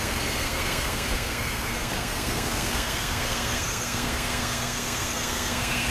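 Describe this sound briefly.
Constant wind rush and the steady drone of a radio-control model airplane's motor and propeller, heard from a camera riding on the plane in flight. A low hum runs under the rush, with a faint high whine that wavers in pitch.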